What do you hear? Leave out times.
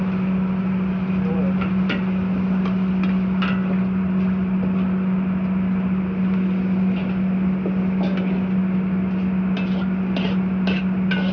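Steel ladle knocking and scraping against a wok as noodles are stir-fried, in irregular clusters of sharp clanks, over a steady low hum from the wok station.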